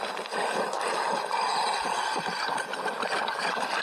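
DF-4 BL RC truck driving over loose gravel: a steady crunching rustle with many small stone clicks.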